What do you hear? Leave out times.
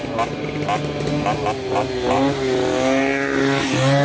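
Small single-speed moped engines, modified for the rally, revving as riders pass one after another. Their pitch rises and falls several times.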